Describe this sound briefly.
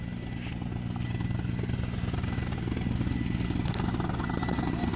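Helicopter rotor and engine drone from a helicopter hovering low and descending.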